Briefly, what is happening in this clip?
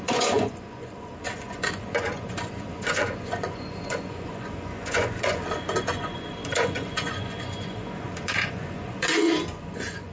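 Stainless steel bowls, a steel spoon and a ceramic plate clinking and knocking at irregular intervals as food is served.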